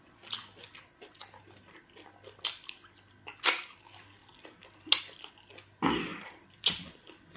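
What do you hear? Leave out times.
Close-up mouth sounds of a person eating pounded yam fufu dipped in soup by hand: chewing with irregular, sharp wet clicks and smacks, a few of them much louder than the rest.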